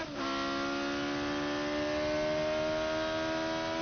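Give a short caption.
Onboard sound of a 3-litre Cosworth DFV V8 in a 1981 Lotus 87B Formula 1 car.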